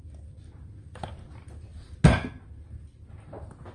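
Ketchup squeeze bottle being put down: a light click about a second in, then one sharp knock about two seconds in.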